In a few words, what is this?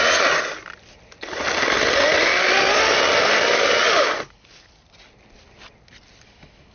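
chainsaw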